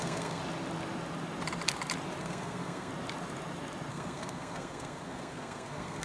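Steady road and engine noise inside a moving car's cabin, with a few sharp clicks about one and a half seconds in and again about three seconds in.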